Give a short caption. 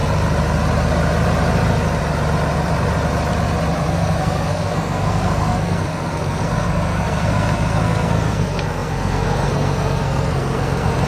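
Heavy truck engine running steadily, a continuous low drone with a faint wavering higher tone over it.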